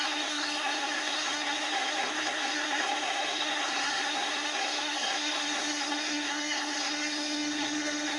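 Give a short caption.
Pratt & Whitney PW4000-series turbofans of a McDonnell Douglas MD-11 running at taxi power.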